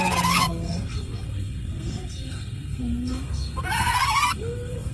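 Baby macaque calling twice with short, high, wavering squeals, the first at the very start and the second about three and a half seconds in.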